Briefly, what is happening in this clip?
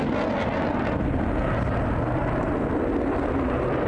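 Fighter jet in flight overhead.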